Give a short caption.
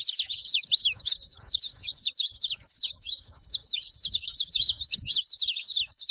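A feeding flock of saffron finches chirping constantly: many overlapping high, quick calls with no pause.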